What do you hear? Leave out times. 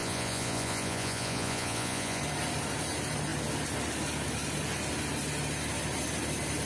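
Heavy machinery running steadily at an asphalt mixing plant, with a diesel dump-truck engine idling: a constant low engine hum under a strong, even hiss.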